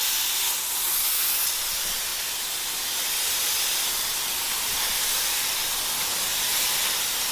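Gravity-feed compressed-air spray gun hissing steadily as it sprays paint onto a truck's engine-bay inner fender, briefly louder about one and a half seconds in.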